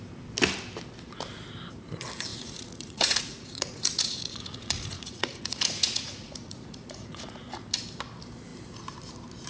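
Amazon Echo Spot's plastic casing being pried and separated by hand: irregular sharp plastic clicks, the loudest about half a second in, with short scratchy, rustling bursts between about one and a half and six and a half seconds in.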